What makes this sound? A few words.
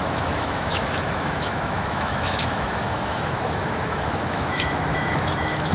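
ambience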